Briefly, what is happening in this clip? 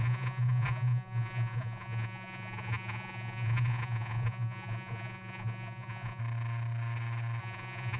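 Multiplex FunCub RC plane's electric motor and propeller whining steadily, heard from a camera mounted on the plane.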